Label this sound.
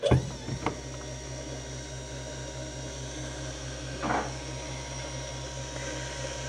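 dynamotor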